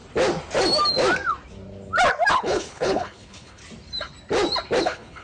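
Pit bull barking in a rapid string of short, sharp barks, about two a second. It is the defensive barking of a frightened dog warning off a person at its kennel.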